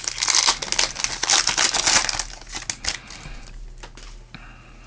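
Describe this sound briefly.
A sealed trading card pack's wrapper torn open and crinkled by hand.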